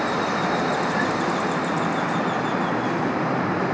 Av. de La Hacienda, Narciso Mendoza, U. Hab. Narciso Mendoza Super 3 Coapa, CDMX, Mexique - Urban jungle : Dia de contingencia en la cuidad de Mexico
During a contingency day in Mexico, car or motorised vehicles are not supposed to be so many ! But as it has been possible to listen, motorized vehicles were there!
That could seem very strange to cut trees during a pollution alert in Mexico. One can have the feeling that nature will disappear with such kind of local habits! Actually people must be reminded that 40 years ago, before cars invaded the south of Mexico city, the place was occupied by trees, birds and cows! Xochimilco ecological zone is not too far from this place!
What I found, listening the city this day of may, was the feeling that motorized noises will not be in place for centuries. Broken tree branch noises, birds that we can listened from time to time are a clear message than resilience is not an abstract concept. Colibri are still leaving in this noisy and polluted city.